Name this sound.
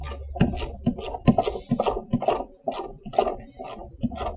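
ratchet wrench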